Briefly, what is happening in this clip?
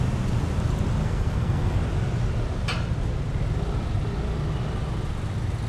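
City street traffic noise.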